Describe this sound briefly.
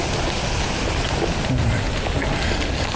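Bicycle rolling along a dirt path.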